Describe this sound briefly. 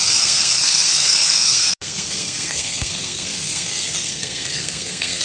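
Beef steaks sizzling as they sear in their fat on a flat steel teppanyaki griddle.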